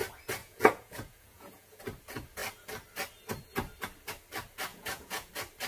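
Knife chopping onion on a cutting board: quick, even strikes about five a second, with a short pause about one and a half seconds in. The loudest strike comes just after half a second in.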